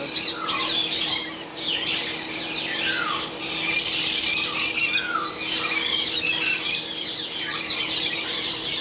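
Many caged parrots, lories among them, calling over one another in a continuous chorus of short rising and falling squawks. A faint steady low hum runs underneath.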